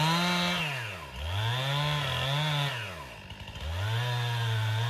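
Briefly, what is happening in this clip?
Stihl MS 261 C-M two-stroke chainsaw revving to full throttle in bursts and dropping back to idle between them.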